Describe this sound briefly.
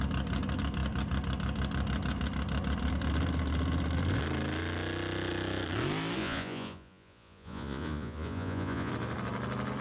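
Drag race car engines running with a rapid, pulsing rhythm.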